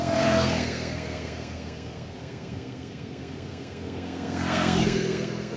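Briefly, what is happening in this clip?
Road traffic.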